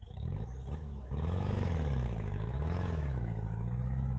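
An engine revving: its pitch climbs about one and a half seconds in, dips, rises again, then holds steady.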